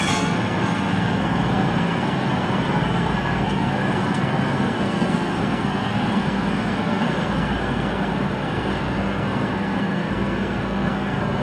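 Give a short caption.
East Midlands Railway Class 222 Meridian diesel multiple unit running slowly past, its underfloor diesel engines droning steadily. A few short, high-pitched wheel squeals come from the wheels on the curving track.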